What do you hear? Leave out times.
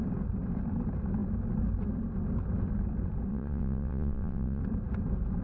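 Steady rumbling road and wind noise from a camera mounted on a bicycle riding on asphalt.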